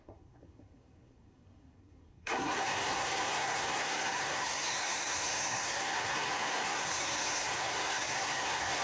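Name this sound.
belt sander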